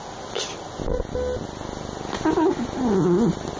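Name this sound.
cat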